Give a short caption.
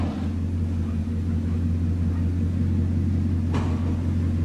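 Bugatti Chiron Super Sport 300+'s quad-turbo W16 engine idling with a steady low hum.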